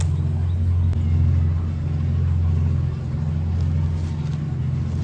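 Steady low drone of a running engine or motor, holding an even pitch, with a few faint clicks near the start.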